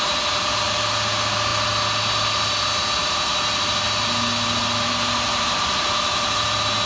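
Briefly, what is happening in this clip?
A C-5 Galaxy's General Electric TF39 turbofan engines (engines 1 and 2) running at idle: a steady, high jet whine over a rushing hiss.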